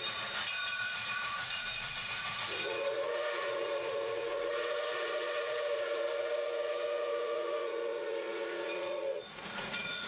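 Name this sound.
steam whistle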